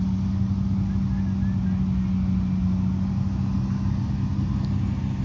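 Combine harvester running steadily while cutting ripe paddy: an even engine drone with one constant low hum.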